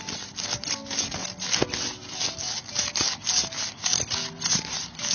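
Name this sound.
saw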